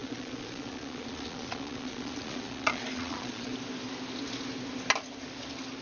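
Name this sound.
deep frying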